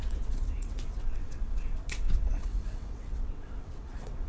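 Shrink-wrapped trading-card hobby boxes being slid and knocked against each other on a table, a series of knocks and scuffs. Near the end a marker scratches on the plastic wrap as numbers are written on the boxes.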